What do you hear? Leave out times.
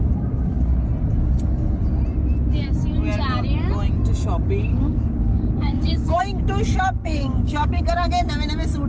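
Steady low road and engine rumble inside a moving car's cabin.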